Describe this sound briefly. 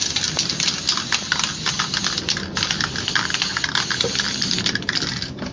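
Aerosol spray paint hissing from a can in several bursts.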